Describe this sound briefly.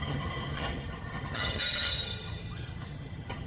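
Barbell and iron weight plates clanking in a gym.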